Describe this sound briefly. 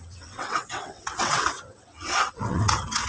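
Dry, dusty yellow brick dirt crumbling and rustling under hands as they dig into and crush it. It comes in irregular scraping bursts.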